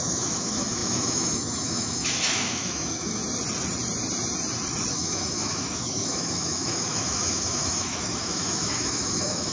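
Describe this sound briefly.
Oxy-fuel brazing torch flame hissing steadily while it heats a copper pipe joint for silver brazing.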